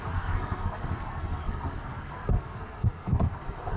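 Dull thumps of computer keys and mouse clicks picked up through a desk microphone as code is copied and pasted, three of them in the second half, over a steady low hum.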